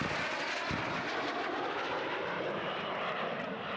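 Jet noise from a CF-18 Hornet's twin General Electric F404 engines on a fast low pass, a loud steady rushing sound. Two dull thuds from the wall-of-fire pyrotechnic charges come in the first second.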